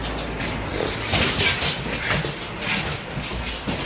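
Two pet dogs play-fighting over a toy: irregular animal noises and scuffling, with rustling close to the microphone.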